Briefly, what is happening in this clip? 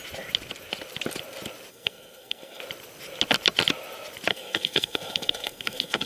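Mountain bike ridden over rocky, rooty singletrack: irregular clicks, knocks and rattles from the bike and tyres on rocks and dirt, over a faint steady rush of motion.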